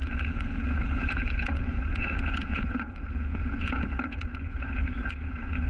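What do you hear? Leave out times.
Ride noise picked up by a bike-mounted camera in a pack of cyclocross racers: a steady low rumble of wind and tyres on the microphone, with frequent knocks and rattles from the bike going over bumps.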